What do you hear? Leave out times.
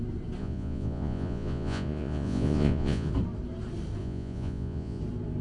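Tram standing at a stop, its electrical equipment giving a steady hum, heard from inside the car.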